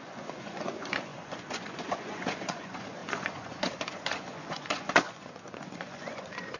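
Skateboard wheels rolling on concrete, with repeated sharp clacks of the board and one loudest clack about five seconds in. The rolling noise drops off suddenly near the end.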